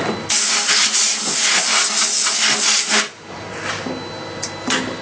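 Compressed-air blow gun blowing cutting fluid off a freshly threaded stainless steel part held in a CNC lathe chuck. A single loud hiss starts under half a second in and cuts off sharply about three seconds in.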